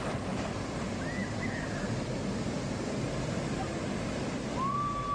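Steady rush of a small waterfall pouring over a river weir into a pool, with a splash just after the start as a person dives into the water.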